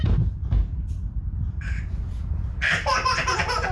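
Toddlers playing: two low bumps in the first second, then, about three seconds in, a young child's loud, high-pitched squealing laugh.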